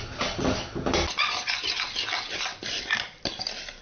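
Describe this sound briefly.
Cooking sounds: a utensil stirring and clinking against a stainless steel saucepan of instant noodles on a gas hob, with stretches of sizzling. The sound changes abruptly several times, with sharp metal clicks scattered through it.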